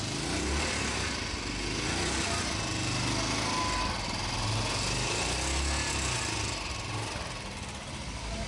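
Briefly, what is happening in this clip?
Exhaust note of a Royal Enfield Bullet Trials 350's single-cylinder engine running, heard through its upswept off-road silencer.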